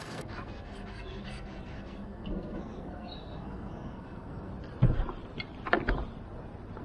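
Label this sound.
van roof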